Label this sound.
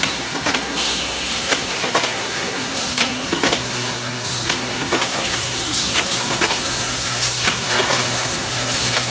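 punch press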